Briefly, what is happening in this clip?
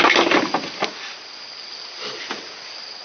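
A steady high insect trill.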